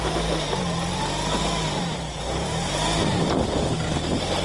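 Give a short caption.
Suzuki Sidekick rock crawler's four-cylinder engine running at low revs as it crawls over rock, its pitch rising and falling with the throttle.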